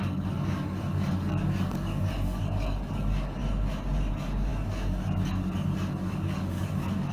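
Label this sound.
hum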